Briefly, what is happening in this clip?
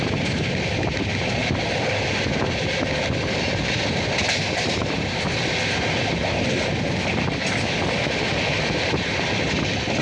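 Passenger train running, heard from its open doorway: a steady rumble of wheels on the rails mixed with wind buffeting the microphone.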